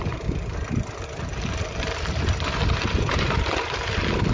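Uneven low rumble and crackle of a gravel bike riding over a stony dirt track, its tyres on loose stones, with wind on the microphone.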